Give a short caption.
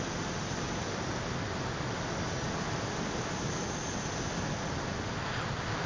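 Rush of air over an onboard camera on an FX-61 Phantom flying wing, with the steady whine of its NTM 2836 brushless motor and 10x5 propeller.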